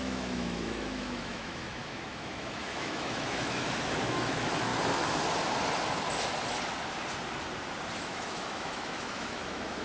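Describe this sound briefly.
Road traffic going by.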